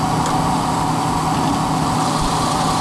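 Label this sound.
hum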